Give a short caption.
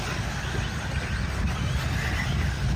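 Electric RC buggies racing on a clay off-road track, heard at a distance as light scattered clatter and tyre noise over a steady low rumble.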